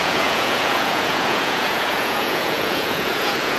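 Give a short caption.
Steady rushing roar of the Horseshoe Falls at Niagara, a huge waterfall heard close up from the brink.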